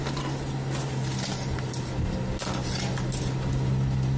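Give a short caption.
Scattered clicks, knocks and rattles of metal and plastic as an HP LaserJet fuser assembly is handled and pried apart with a screwdriver. A steady low hum runs underneath.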